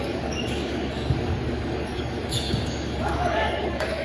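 Volleyball rally in a large gym: a few sharp ball contacts in the first half, then players' voices calling out near the end, over a steady low hum of the hall.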